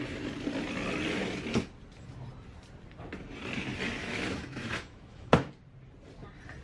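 Box cutter slicing through packing tape and cardboard along the seam of a flat-pack box: two long scratchy strokes, then a single sharp knock about two-thirds of the way through as the box is opened.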